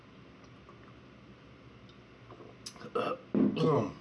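A man burps near the end after a swig of malt liquor from the bottle, with a short breath sound just before it. Before that there are about three quiet seconds.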